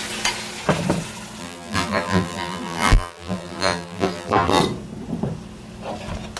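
Hot pan of chicken sizzling after white wine has gone in, the hiss fading over the first second, with scattered clinks and knocks of a utensil against the pan; one sharp knock comes about three seconds in.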